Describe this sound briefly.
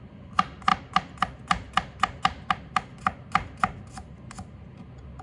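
Kitchen knife finely chopping peeled garlic cloves on a plastic cutting board.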